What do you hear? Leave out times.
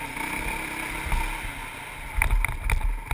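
Honda CRF450X dirt bike's four-stroke single-cylinder engine running under way, its pitch rising and falling with the throttle. Irregular low rumbles and short knocks come from the bike jolting over the rough trail.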